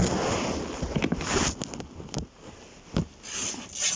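Rustling handling noise with several sharp clicks and knocks, as a hand handles a small dog and the phone on a tiled floor.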